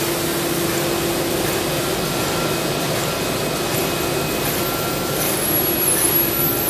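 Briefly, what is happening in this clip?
Plastic wicket bag making machine running: a steady mechanical hum and hiss with a held tone.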